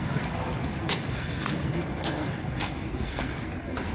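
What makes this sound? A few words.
footsteps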